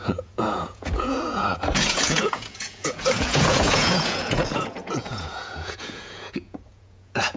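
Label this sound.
crash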